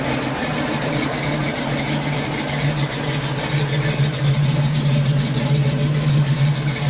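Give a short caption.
Fuel-injected 396 big-block V8 of a 1970 Chevrolet Camaro idling steadily through a Flowmaster exhaust.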